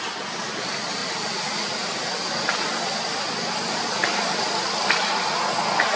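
Steady outdoor rumble and hiss of a passing vehicle that grows gradually louder, with a faint steady high whine and a few small clicks.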